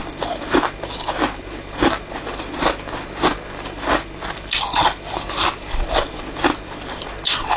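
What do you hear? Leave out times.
Close-miked biting and chewing of freezer frost: a steady run of irregular, crisp crunches.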